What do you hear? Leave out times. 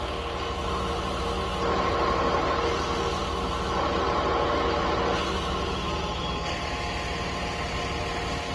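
Jet fuel truck's engine idling and its fuel pump running, a steady hum with several tones.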